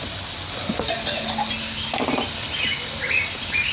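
A bird chirping repeatedly in short falling notes, about two or three a second, in the second half, over a steady background hiss. A sharp click comes about a second in and a short burst of sound a little past the middle.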